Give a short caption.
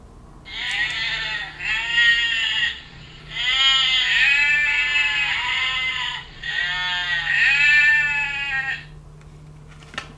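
Recorded sheep bleating, several wavering baas, played through a children's sound book's small speaker.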